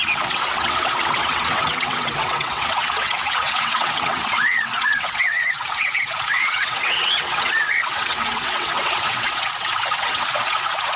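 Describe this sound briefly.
Steady trickling, running water like a stream.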